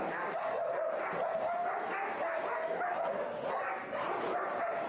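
Samoyeds fighting: a loud, unbroken din of barking and yelping, with a high whining note held through it.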